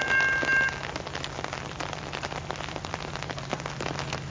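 Railroad crossing warning bell ringing, then cutting off about a second in as the crossing gate settles horizontal. After that, steady rain with raindrops ticking close by.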